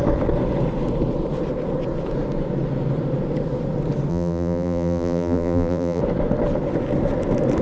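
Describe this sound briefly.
Longboard wheels rolling on tarmac, a steady low rumble.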